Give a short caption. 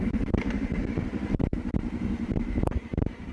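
Kawasaki ATV engine running at low speed on the trail and easing down to a faint idle.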